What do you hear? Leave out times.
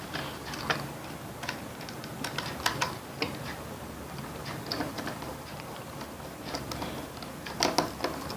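Screwdriver tightening wires under the brass terminal screws of switches and sockets on a plastic extension board: faint, irregular small clicks and taps.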